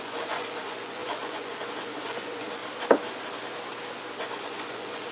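Medium-nib fountain pen writing cursive on paper: the nib scratches faintly and softly, with one short tick about two and a half seconds in.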